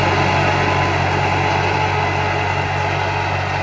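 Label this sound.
tractor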